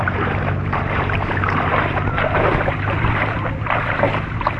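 Water splashing and sloshing, with a steady low hum underneath.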